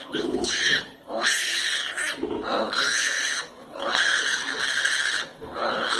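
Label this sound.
piglet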